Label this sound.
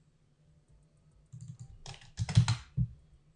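keyboard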